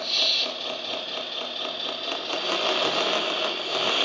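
JDM RC articulated dump truck running on the bench, its drive motor and gearbox whining steadily as the wheels turn in low gear with the differential locked, mixed with the engine sound from its sound module. The whine flares briefly about half a second in.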